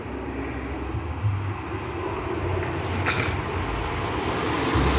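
A road vehicle approaching along the street, its steady rumbling noise growing gradually louder.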